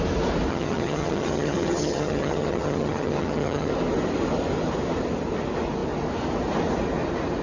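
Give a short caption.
R68 subway train moving out along the platform into the tunnel: a steady rumble of steel wheels on rail with clicks from the rail joints, slowly fading as it goes.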